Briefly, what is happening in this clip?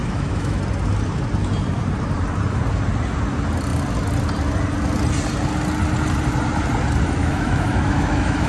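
City street traffic.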